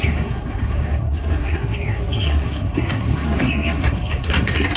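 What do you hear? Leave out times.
Birds chirping in the background over a steady low rumble.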